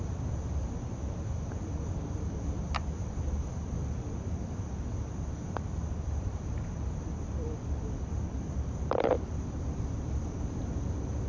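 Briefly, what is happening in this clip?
Insects trilling steadily at a high, even pitch over a low outdoor rumble.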